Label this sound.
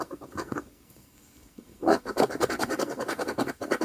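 scratch card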